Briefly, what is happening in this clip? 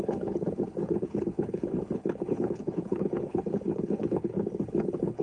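A steady low hum, like a fan or motor running.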